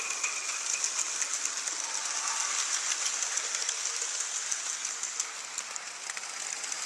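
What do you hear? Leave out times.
Gauge 1 model goods train running past close by.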